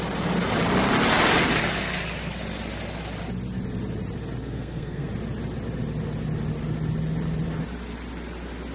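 A car driving on the road, heard from inside the cabin. A rushing swell of noise peaks about a second in, then the engine settles into a steady drone that drops away near the end.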